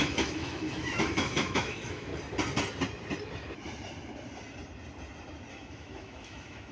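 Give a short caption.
Freight train of hopper wagons rolling past, steel wheels clattering over the rail joints in a quick steady clickety-clack.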